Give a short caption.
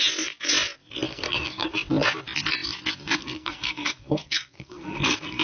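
Close-miked eating sounds.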